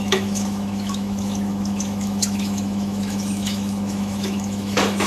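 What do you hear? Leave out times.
Liquid phytoplankton poured from a bottle into its cap and tipped into a reef tank: small pours and drips over a steady low hum.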